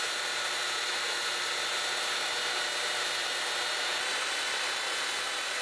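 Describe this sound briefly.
Belt sander running steadily with the narrow tip of a powder horn pressed against the moving belt, grinding the horn down to a round shape; a continuous loud whir with the hiss of the abrasive on horn.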